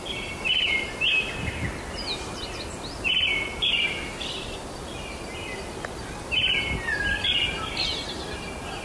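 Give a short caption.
Songbirds singing.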